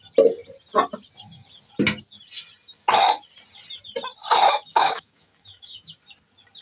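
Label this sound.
chicken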